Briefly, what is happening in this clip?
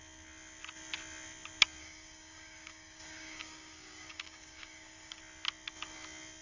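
Truth Hardware Sentry II motorized window/skylight operator motor running steadily with a hum, driving the sash open on its learn cycle after a hard reset.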